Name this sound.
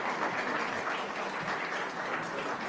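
applause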